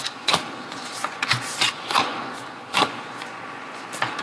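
AFLW TeamCoach trading cards flicked through one at a time in the hand: a string of short, sharp card-on-card clicks and snaps, about six in all, the loudest a little past two seconds in.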